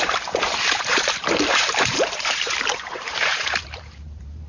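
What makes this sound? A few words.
wading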